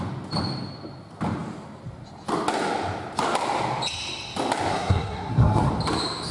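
Squash rally: a succession of sharp hits of the ball off racket and court walls, with players' shoes squeaking briefly on the wooden floor. A heavier low thud comes about four and a half to five and a half seconds in.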